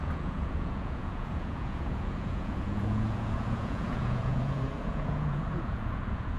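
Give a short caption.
City street traffic: a steady rumble of passing cars.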